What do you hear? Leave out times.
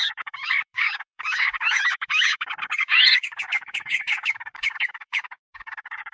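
Yellow-vented bulbuls (trucukan) chattering and squabbling, several birds calling over one another in a noisy, excited chorus, used as a trapping lure call.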